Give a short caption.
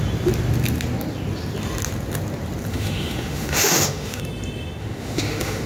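Hands handling a soft blue plastic pouch: faint crinkles and clicks.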